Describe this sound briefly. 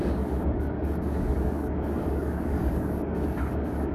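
Cat 306 mini excavator's diesel engine running steadily.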